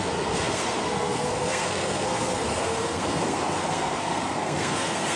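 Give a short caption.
Tokyo Metro 15000 series subway train pulling out and accelerating.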